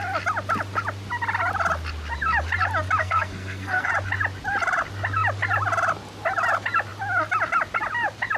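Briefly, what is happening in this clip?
Bronze turkey hen calling agitatedly.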